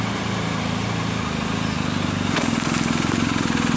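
Motorcycle engine idling low and steady, with a few faint clicks in the second half.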